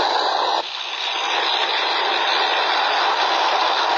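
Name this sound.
tank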